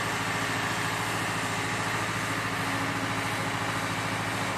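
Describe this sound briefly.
Hyundai compact excavator's diesel engine running steadily at work.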